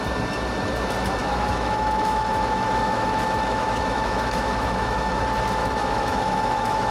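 Steady fan-like hum of bench equipment, with a thin steady whine that joins about a second in and gets a little louder.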